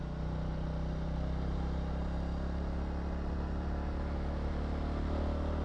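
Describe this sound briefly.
Motor scooter engine running steadily under load, climbing a long steep hill.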